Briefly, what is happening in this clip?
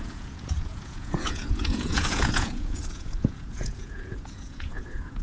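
Wind rumbling on a phone microphone carried while riding a bicycle along a dirt road.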